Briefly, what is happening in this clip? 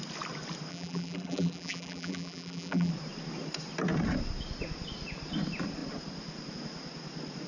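Scattered small knocks and clicks of gear and handling on a plastic fishing kayak.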